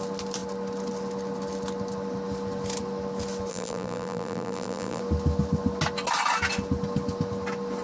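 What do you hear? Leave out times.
A steady electrical hum under scattered small knocks and clicks as a wooden paper-making frame, a metal spoon and a packet of wildflower seeds are handled on a towel-covered table.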